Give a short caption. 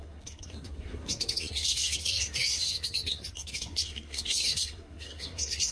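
A flock of lovebirds chattering together.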